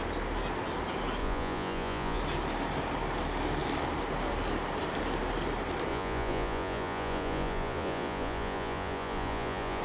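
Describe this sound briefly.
Northern diesel multiple unit idling steadily in the station, waiting to depart, with a constant low engine hum.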